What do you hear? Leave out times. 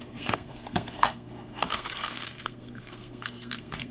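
Hands handling small hard-plastic toy doll accessories and a plastic toy carry case: scattered clicks and light clatter of plastic on plastic, with stretches of crinkling from a plastic bag.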